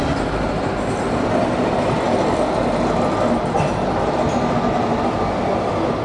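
Indian Railways electric locomotive running light at low speed along the yard tracks, a steady rail rumble.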